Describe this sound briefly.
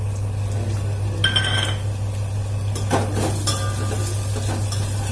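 Chopped vegetables sizzling in a small steel pot on a gas stove while a slotted steel spoon stirs them, clinking against the pot a few times.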